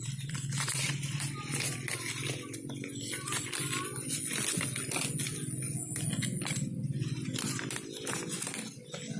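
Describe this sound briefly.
Leaves rustling and crackling as a hand moves through the branches of a water apple tree, with small snaps as flower buds are picked off. A low steady hum runs underneath.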